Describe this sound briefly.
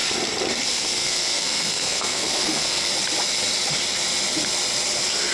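Kitchen tap running steadily into a pan in a steel sink, broken by about eight short coughs and spits.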